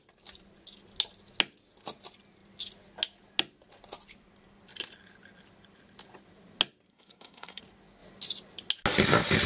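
Eggs tapped and cracked against a plastic mixing bowl: a scatter of sharp clicks and taps. About eight and a half seconds in, an electric hand mixer starts up and runs steadily, its beaters whisking eggs and sugar until foamy.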